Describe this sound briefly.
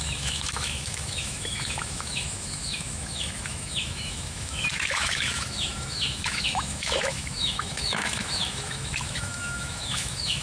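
Water sloshing and splashing in a flooded rice field as fish are caught.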